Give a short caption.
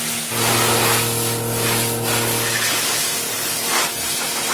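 Hand-held gas torch blasting over a cow's head to singe off the hair, a loud steady rushing hiss with a low hum that swells and fades.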